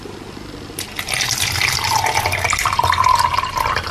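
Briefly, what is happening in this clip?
Tea being poured from a mug into a plastic cup of ice cubes and tapioca pearls.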